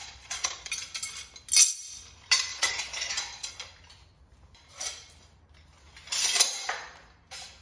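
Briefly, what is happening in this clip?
Cordless impact driver rattling bolts out of an engine block in a series of short bursts, with metal clanks as the steel brackets are pulled off and set down.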